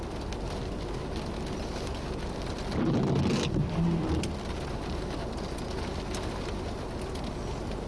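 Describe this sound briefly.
Steady rain and wind noise from a tornadic thunderstorm.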